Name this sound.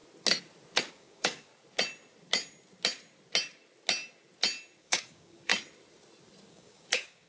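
hammer on anvil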